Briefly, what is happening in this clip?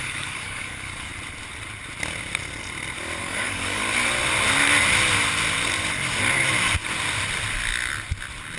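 A Honda motocross bike's engine, heard from on the bike, revving up and down as it is ridden hard over a dirt track, with wind rush.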